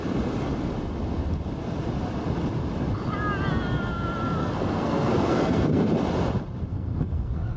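Surf washing up on the shore, with wind buffeting the microphone. The wash swells about five to six seconds in, then drops off suddenly.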